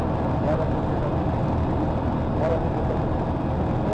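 Loud, steady road and engine noise of a vehicle driving at highway speed, heard from inside the cabin, with most of the sound at the low end.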